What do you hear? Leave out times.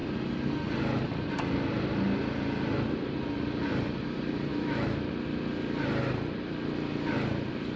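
A machine running steadily.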